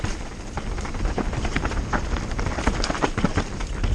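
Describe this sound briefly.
Mountain bike riding fast down a rocky dirt singletrack: tyres crunching over stones and roots, with a constant clatter of knocks and rattles from the bike over the bumps and wind rumbling on the microphone.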